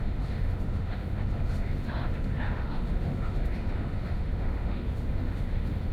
Zhabei District, Shanghai - Line 10 (Shanghai Metro)
from North Sichuan Road station to Yuyuan Garden station, Binaural recording, Zoom H6+ Soundman OKM II